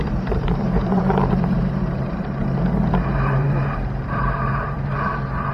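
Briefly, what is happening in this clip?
City street traffic from a bicycle: nearby car engines running with a steady low hum over road noise, with a few short clicks.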